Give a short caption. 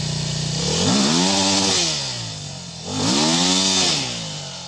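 Enduro dirt bike engine revving hard in repeated bursts, each rev rising and falling, as the bike is worked up a steep, loose slope.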